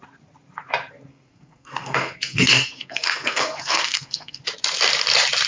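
Plastic wrapping crinkling and tearing as a sealed hockey card box and its contents are opened by hand, starting about one and a half seconds in after a single light click.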